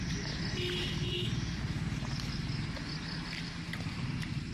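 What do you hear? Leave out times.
Steady low rumble of a motor vehicle engine running nearby, with insects chirring in a high, even band and a few faint crunches of chewing crisp water apple.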